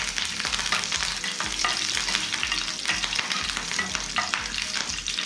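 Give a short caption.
Curry leaves, green chillies and black mustard seeds sizzling in hot oil in a non-stick frying pan, with many small pops, while a spatula stirs them. This is a tempering (tadka) being fried.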